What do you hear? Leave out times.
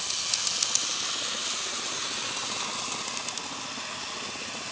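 N-gauge model steam locomotive (KATO D51) running past on its track: the small electric motor and gears whir, with a few clicks from the wheels on the rails.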